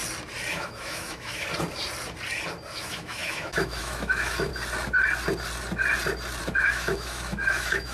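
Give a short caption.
Small conveyor on a machine-vision inspection rig running.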